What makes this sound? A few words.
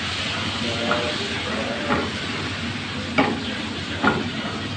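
frying pan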